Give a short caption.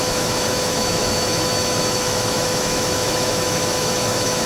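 Vacuum cleaner running steadily: an even hum with a steady whine over a hiss.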